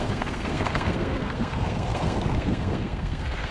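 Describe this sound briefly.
Mountain bike rolling fast down a dry gravel and dirt singletrack: tyres running over loose stones and the bike rattling, with wind buffeting the camera microphone.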